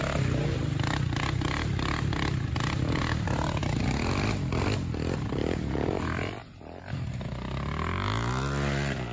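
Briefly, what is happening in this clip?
Sport quad (ATV) engine running hard, with clatter over it.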